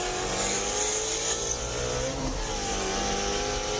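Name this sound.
car engine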